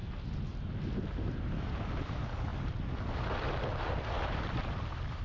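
Wind rushing over the microphone of a skier's camera during a fast downhill run, with the hiss of skis carving groomed snow swelling at the start and again about three and a half seconds in.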